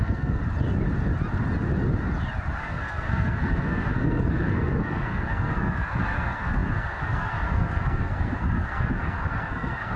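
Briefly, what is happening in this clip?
A huge flock of snow geese calling all at once: a dense, continuous din of overlapping honks.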